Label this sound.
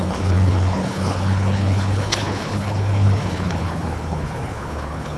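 engine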